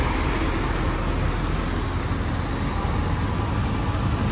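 A Mercedes-Benz semi-truck pulling a shipping-container trailer passing close by, its diesel engine and tyres making a steady low rumble over general street-traffic noise.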